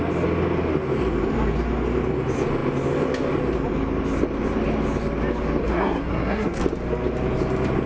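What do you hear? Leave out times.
Inside a Transbus Trident double-decker bus on the move: the diesel engine and driveline run steadily, with a whine that rises and falls in pitch as the bus speeds up and slows.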